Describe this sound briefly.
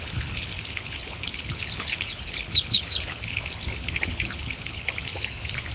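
Muscovy ducklings peeping continually as they forage.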